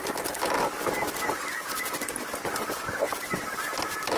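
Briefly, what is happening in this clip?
Wire brush scrubbing rusty pistons and connecting rods under pickling vinegar: fast, scratchy scraping of bristles on metal with the liquid sloshing, in quick runs of strokes.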